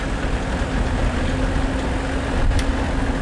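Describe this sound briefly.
Mercedes-Maybach G 650 Landaulet's twin-turbo V12 running at a steady speed while the car drives on a gravel track: a steady drone over a low rumble of engine and tyres.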